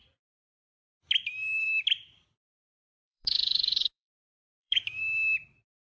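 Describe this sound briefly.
Ashy tailorbird calling.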